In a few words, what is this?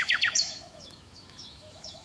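bird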